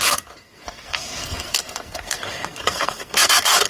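Utility knife blade cutting around the edge of a 10-inch woofer's cone, heard as a series of short rasping strokes, the loudest near the end.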